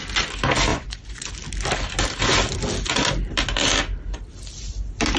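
Costume jewellery (beads, chains and small metal pieces) clinking and rattling as it is handled and dropped back into a pile, in a string of short clatters, the loudest a little before the four-second mark.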